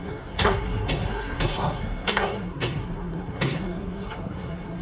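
A person sniffling and drawing short sharp breaths, about eight irregular bursts, from the burn of very spicy instant noodles.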